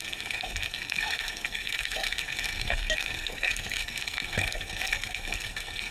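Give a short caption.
Underwater sound through a camera housing: a steady hiss with scattered clicks and a few low thumps.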